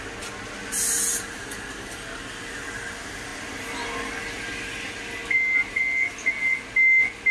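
Edinburgh tram's door-closing warning: a run of short, even beeps at one high pitch, about two a second, starting near the end. Beneath it is the steady hum of the standing tram, with a brief hiss of air about half a second in.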